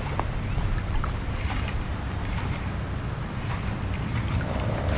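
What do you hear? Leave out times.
Insect chorus buzzing steadily at a high pitch, over a low rumble of wind on the microphone.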